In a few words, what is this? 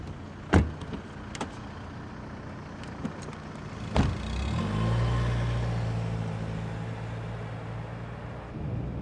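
car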